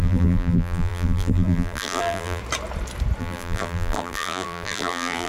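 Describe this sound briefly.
A metal ladle stirring simmering mutton curry in an aluminium pot, scraping and knocking against the pot in short strokes, just after tamarind has been added.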